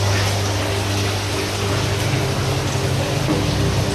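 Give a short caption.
Water trickling and splashing steadily, over a constant low hum with faint higher overtones.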